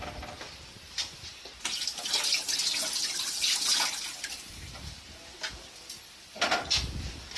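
Kitchen tap running and splashing in a steel sink as a wax piece is rinsed under it, loudest from about one and a half seconds in until past the middle. It is broken by scattered drips and splashes, with a sharper splash near the end.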